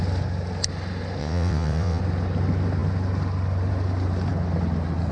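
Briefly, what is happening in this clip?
A small boat's motor running steadily under way, with wind and water noise.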